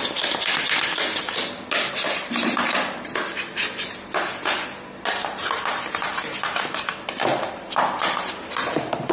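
A stiff brush scrubbing a plastic washing-machine detergent drawer in quick, uneven strokes, with a brief pause about halfway. It is working a vinegar-and-soap mixture into the compartments to scour off detergent residue and limescale.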